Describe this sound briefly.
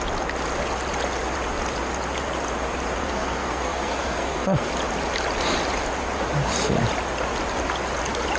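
Steady rush of a flowing creek's water.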